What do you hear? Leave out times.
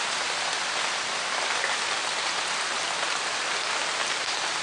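Soft, steady rain: an even hiss of many fine drops that goes on without a break.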